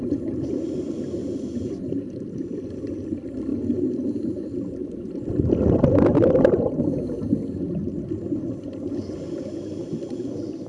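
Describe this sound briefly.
Scuba diver's exhaled bubbles from a regulator, recorded underwater.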